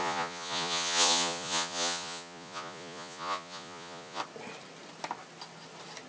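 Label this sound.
masking paper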